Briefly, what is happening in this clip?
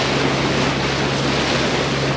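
A boat's diesel engine running at steady speed, a low hum under the rush of water along the hull and wind buffeting the microphone.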